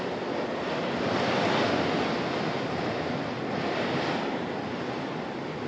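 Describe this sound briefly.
Storm wind and heavy rain beating against the windows.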